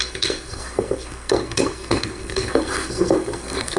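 Irregular light clicks and taps of a screwdriver and a small screw being worked into a 3D-printer extruder mount.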